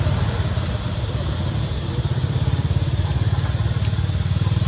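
A low, steady engine rumble with a fast, even pulse.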